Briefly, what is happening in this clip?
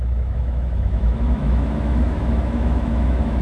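Mercedes Sprinter van engine, warm, idling.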